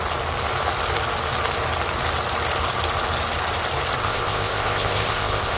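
Masala paste of yogurt and cashew-raisin frying in hot oil in a pan, sizzling steadily with a dense crackle of small pops, over a steady low hum.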